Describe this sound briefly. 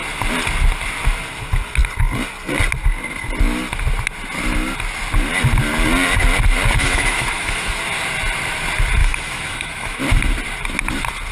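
1996 Honda CR250's single-cylinder two-stroke engine revving up and down as the bike is ridden hard, with wind buffeting the microphone and repeated knocks from the bike crossing rough ground.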